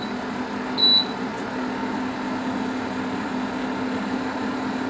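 Two short high beeps from the EveryCook cooker's induction heater, about a second apart, then a steady machine hum. The beeping comes from the controller switching the induction heater off and on to make sure it is on, because its status cannot yet be read reliably.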